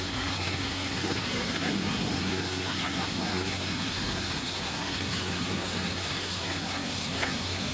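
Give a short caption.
Steady engine drone with a low hum running throughout.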